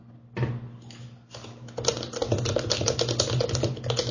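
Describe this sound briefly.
Fast typing on a compact mechanical keyboard.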